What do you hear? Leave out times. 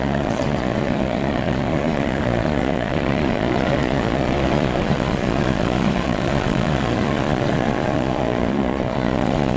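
KAI diesel-electric locomotive's engine running steadily as it pulls a passenger train away from the station, growing slightly louder as it approaches.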